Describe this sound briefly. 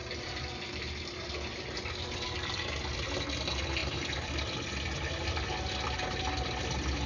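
Whirlpool 17 kg top-load washing machine filling with water: a steady rush of water pouring into the tub.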